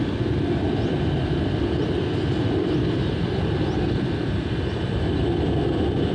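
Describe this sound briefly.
Distant jet engines of an AirAsia X airliner flying away overhead: a steady, wavering low rumble.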